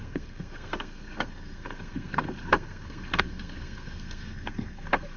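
Small boat on open water while a hooked fish is fought on a heavy, sharply bent rod: a steady low wash of wind and water with irregular light clicks and knocks, about two a second.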